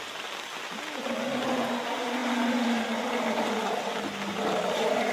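Asian elephant giving one long, low call that starts about half a second in, grows louder and holds steady in pitch until near the end, over a steady hiss of night-time jungle noise.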